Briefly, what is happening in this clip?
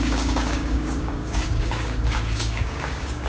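Wrapping paper crinkling and rustling as a long wrapped gift is handled and its gathered top is pulled open, with a few louder crackles.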